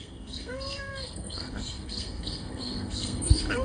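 Bird chirping in a quick series of short high notes, about four a second. Twice, near the start and near the end, there is a longer, level call.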